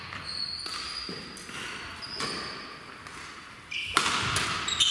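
Badminton rally in a sports hall: rackets striking the shuttlecock with sharp cracks, among shoes squeaking and stepping on the court floor. The play gets busier and louder about three and a half seconds in.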